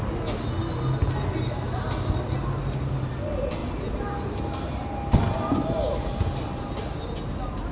the last day of the season at the public swimming pool.
recorded aug 31st, 2008.
Saint Gallen, Switzerland